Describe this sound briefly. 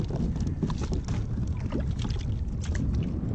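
Wind buffeting the microphone, with quick irregular slaps and splashes as cast-netted pilchards flop on a paddleboard's deck pad and are dropped into a bucket of water.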